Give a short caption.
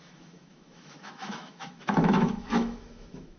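A laminate plank being handled on a wooden stair: quiet shuffling.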